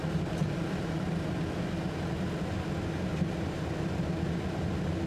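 Steady interior running noise of a Belkommunmash AKSM-84300M trolleybus moving along the road: a constant low hum from its drive and running gear, with road noise.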